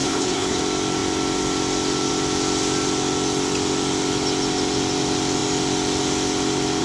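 Steady, unchanging machine hum: a cluster of low steady tones with a faint hiss over it.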